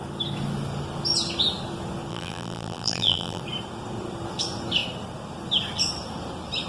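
Small birds chirping outdoors: short, high chirps about once a second, each sliding down in pitch, over a low steady background hum.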